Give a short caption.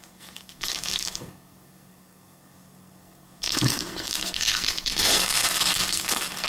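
Foil wrapper of a Premier League trading card pack being torn open and crinkled by hand.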